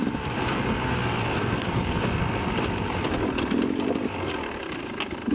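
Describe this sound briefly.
Sherco 300 SE Factory two-stroke enduro motorcycle engine being revved up and down over and over as it is ridden along a dirt single track.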